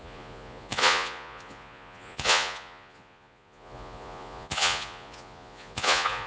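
Walther CP99 Dual 4.5 mm CO2 air pistol fired four times: sharp pops at uneven intervals of one to two seconds, each trailing off briefly.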